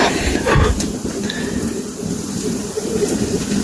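A single short breath from a man, about three-quarters of a second in, then faint steady outdoor background.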